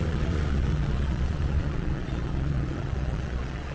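City street traffic: passing vehicles making a steady, heavy low rumble.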